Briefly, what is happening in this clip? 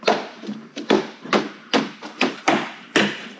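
Gloved hands patting and knocking a foam core panel down into wet structural putty on a fibreglass daggerboard case side, seating it.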